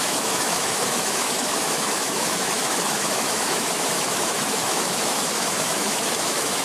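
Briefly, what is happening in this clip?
Shallow rocky stream running, a steady rush of flowing water.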